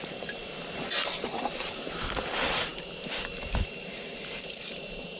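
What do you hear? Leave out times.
Scattered clicks, scrapes and rustles of a fishing rod and spinning reel being handled close to the microphone, with clothing brushing, over a faint steady hiss.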